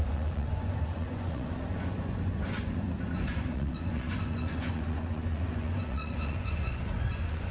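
Scania V8 truck's diesel engine running, a steady low rumble, with a few faint clicks and rattles over it.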